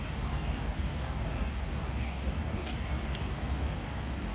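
Steady low outdoor rumble, like distant traffic or wind on the microphone, with a few faint clicks scattered through it.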